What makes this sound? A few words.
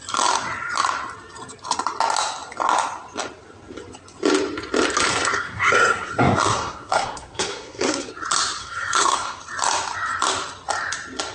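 clay eating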